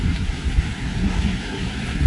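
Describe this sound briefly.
Low, uneven rumble of road traffic in a street.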